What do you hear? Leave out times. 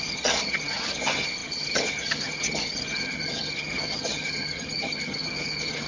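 Crickets chirping, a steady high pulsing trill. Scattered soft taps of footsteps on a paved walkway.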